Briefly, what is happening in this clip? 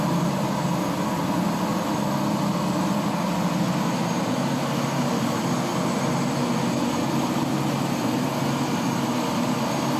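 Helicopter's turbine engine and rotor running.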